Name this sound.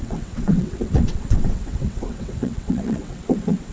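water on hull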